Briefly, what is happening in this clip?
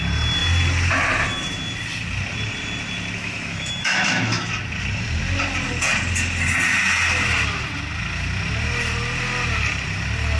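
DY25 mini wheel loader at work: its engine runs continuously, revving up and down as the bucket is filled, raised and dumped. A few sharp knocks and scraping bursts come from the bucket and load.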